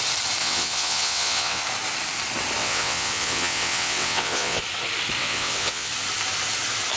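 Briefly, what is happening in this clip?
Chicken pieces and egg whites frying in a nonstick pan: a steady sizzle with a few scattered pops.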